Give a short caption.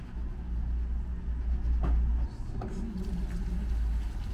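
Hair being scrubbed with shampoo over a barbershop wash basin: a low rumble of rubbing through most of it, with a few sharp knocks.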